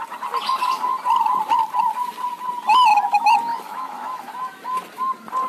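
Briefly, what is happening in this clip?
Zebra doves (perkutut) cooing and answering each other.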